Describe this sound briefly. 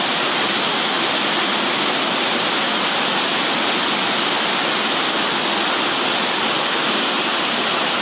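Small waterfall and stream rushing steadily, an even wash of water noise with no separate splashes standing out.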